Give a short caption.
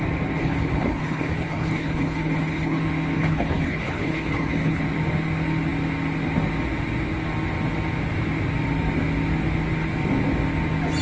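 Onboard running sound of a JR Kyushu 103 series (1500 subseries) electric train, heard inside the motor car MoHa 102-1510: a steady rumble of wheels on rail with a steady motor hum, broken by a few sharp clicks.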